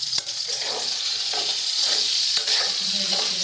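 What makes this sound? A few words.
frying onions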